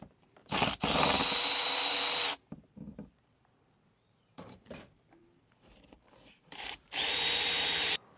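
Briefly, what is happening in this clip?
Power drill running in two steady bursts.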